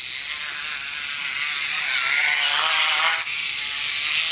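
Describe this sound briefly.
Small electric gearmotors of a Tamiya double gearbox whirring as the tracked tank drives, plastic tracks and gears running, the whine rising and falling in pitch with speed.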